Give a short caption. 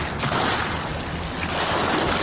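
A rushing noise that swells and eases.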